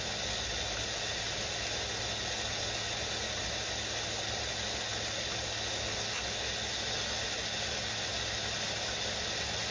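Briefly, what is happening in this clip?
Heat gun blowing hot air steadily, a hissing rush with a faint high whine from its fan, softening the BGA glue around a laptop graphics chip.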